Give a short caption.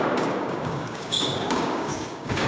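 Squash rally: a series of sharp knocks as the ball is struck by rackets and hits the court walls, with short high squeaks of shoes on the hardwood floor.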